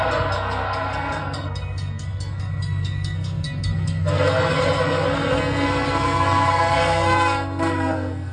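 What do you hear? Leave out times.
Diesel locomotive air horn on a VIA Rail F40PH-3 sounding the grade-crossing signal, long, long, short, long, each blast louder as the train approaches. Beneath it is the low rumble of the diesel engine and the steady ringing of a Safetran mechanical crossing bell.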